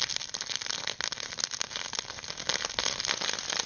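Dry grass and brush burning, crackling with many small irregular pops.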